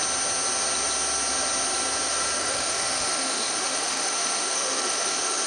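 Milling machine running, its spindle driving a 5 mm end mill while the table is traversed to cut a shallow groove in an aluminium bracket: a steady motor and spindle whine over a constant noise. The level drops slightly near the end.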